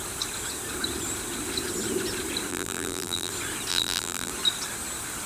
Hlohovec District Slovakia - vtáctvo pri váhu
Slovensko, European Union, March 2013